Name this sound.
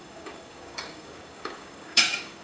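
cutlery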